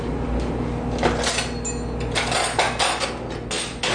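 Dishes and utensils clattering as they are handled on a kitchen counter: a quick run of knocks and clinks, thickest in the second half.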